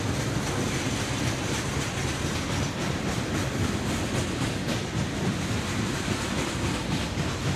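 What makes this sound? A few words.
freight train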